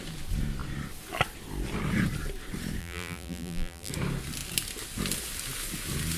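Mountain gorilla grunting: a run of short, low grunts, about two a second.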